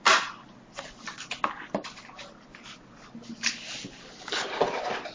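Trading cards being handled by hand: one sharp click shortly after the start, then faint scattered clicks and rustles of cards being slid and shuffled, with a longer rustle near the end.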